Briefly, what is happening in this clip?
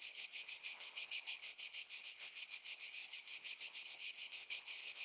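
Chorus of summer insects: a loud, continuous high-pitched buzz made of very rapid even pulses, holding steady throughout.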